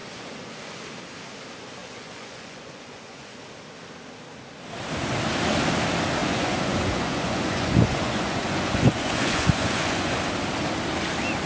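Ocean surf breaking and washing up the beach, with wind rumbling on the microphone. The sound gets noticeably louder about four and a half seconds in, and a few brief thumps come a little later.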